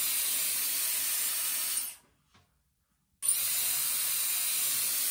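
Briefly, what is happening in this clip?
Dyson Airwrap hair styler blowing air through its round brush attachment.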